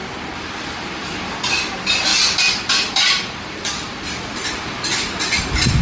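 A metal spoon scrapes and clinks against a steel wok on a gas burner as it is stirred, several quick strokes starting about one and a half seconds in. Near the end comes a louder low rumble and thump.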